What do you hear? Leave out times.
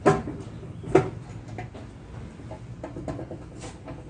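Handling knocks and clicks from the metal parts of a partly dismantled gas water heater as hands work on it.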